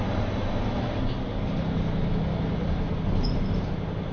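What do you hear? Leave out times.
Mercedes-Benz Citaro II city bus under way, heard from inside the passenger cabin: a steady diesel engine drone over road and tyre noise.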